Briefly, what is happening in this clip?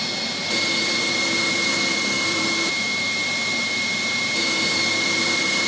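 JET thickness planer running on a hardwood panel. After a short break, a sliding table saw runs with a high steady whine and a lower tone that comes in and drops out as it crosscuts the glued-up strips.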